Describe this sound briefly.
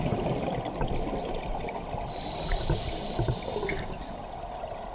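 Scuba diver breathing through a regulator underwater.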